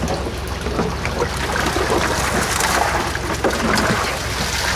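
Water gushing and splashing steadily, over a constant low engine hum. This is typical of fish and water being released from a tank into the pond during stocking.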